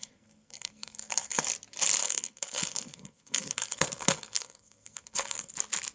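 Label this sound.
handling noise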